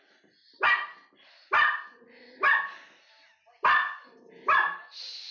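A Pomeranian barking: five sharp, loud barks in a steady rhythm, a little under a second apart. A brief hiss follows near the end.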